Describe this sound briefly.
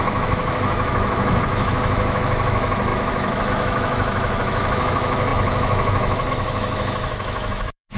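A car engine idling steadily, with a steady hum and a few held tones.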